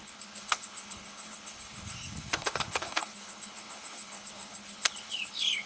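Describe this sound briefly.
Outdoor insect and bird sound: a high, steadily pulsing insect trill with scattered short bird chirps.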